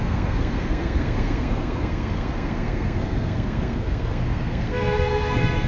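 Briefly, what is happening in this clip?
Steady rumble of city traffic, with cars, taxis and buses running past.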